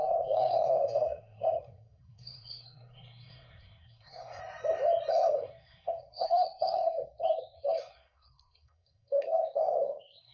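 Caged spotted dove (tekukur) cooing in several groups of low, full coos separated by pauses. Faint high chirps of small birds sound in the background.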